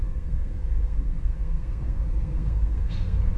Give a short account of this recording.
Somewhat sonically isolated from the surrounding combustion engine soundscape of Seoul, this 300(?) meter tunnel is a dedicated and well used cycle-way. As cyclist enter and exit from either end so do sounds emerge from relative silence. The sonic behaviour is odd and gives the place it's own particular characteristic. All sound sources are in continuous motion.